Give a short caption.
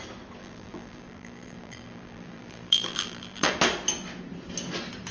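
Dishes and metal utensils clinking.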